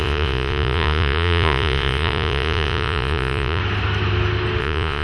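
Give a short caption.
Sennebogen 650 HD crawler crane running steadily as it swings its drag bucket.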